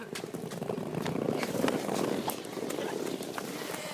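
Skateboard wheels rolling over brick paving under a person's weight: a steady rough rumble with scattered clicks as the wheels cross the paver joints.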